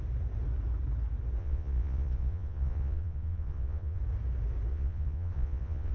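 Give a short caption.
Steady, loud wind roar buffeting an action camera's microphone on a road bike descending at about 50 to 65 km/h, mostly a deep rumble with a fainter rushing hiss above it.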